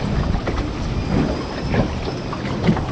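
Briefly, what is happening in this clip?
Wind buffeting the microphone over waves slapping against the hull of a drifting boat, with a few faint clicks.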